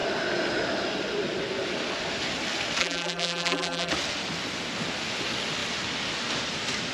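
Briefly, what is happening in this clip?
Steady hiss of rain on a wet city street with traffic noise.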